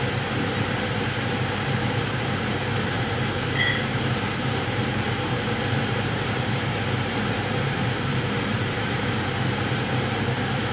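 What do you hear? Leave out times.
Steady fan noise with a few faint clicks.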